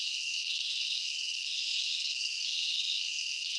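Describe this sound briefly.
Chorus of night insects.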